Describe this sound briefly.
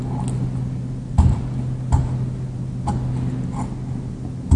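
Metal hydraulic cylinder parts (the gland head and spacers) being handled and set down on a workbench.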